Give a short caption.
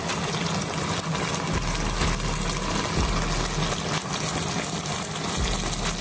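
Pork slices in sauce sizzling and bubbling in a frying pan: a steady, loud hiss of cooking liquid with no breaks.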